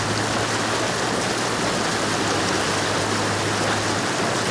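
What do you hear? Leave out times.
Steady rushing of water, a continuous even hiss, with a low hum underneath that drops out and comes back a few times.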